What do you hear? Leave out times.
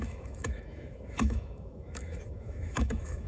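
Kobalt 14-inch camp axe chopping into a branch on a chopping stump.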